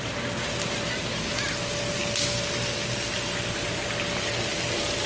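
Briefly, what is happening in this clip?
Steady, even background hiss of an outdoor town square at night, with a faint steady hum running under it and a few soft clicks.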